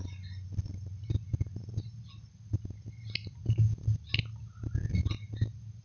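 Background room noise under a pause in the narration: a steady low hum, a faint high-pitched chirp repeating about once a second, and scattered small clicks and taps.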